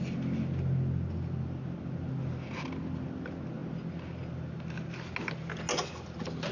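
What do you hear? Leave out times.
A few sharp plastic and metal clicks and clinks from hands working the battery cables and red terminal cover of a car battery.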